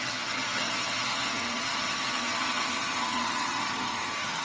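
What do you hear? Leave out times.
Gaggia Classic espresso machine running its vibratory pump with a steady hum while steam hisses out of the group head. The boiler is still at steam temperature, so this is blowing off steam to cool the group head before pulling a shot.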